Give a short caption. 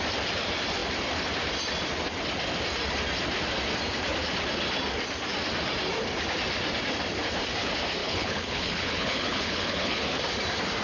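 Diesel freight train.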